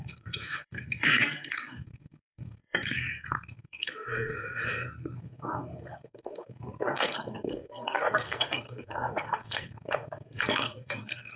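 A person chewing and slurping spicy instant noodles close to the microphone, with irregular wet mouth noises. There is one louder short throat or mouth sound about a second in.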